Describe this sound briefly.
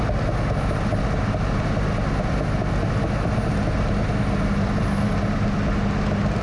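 Cat D6T LGP dozer's six-cylinder diesel engine running steadily under load while the blade pushes soil, heard from inside the cab. It is a constant, even drone with a faint high whine above it.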